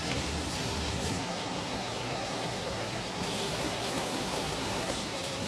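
Marinated beef tripe and large intestine sizzling steadily on a grill, a constant rain-like hiss.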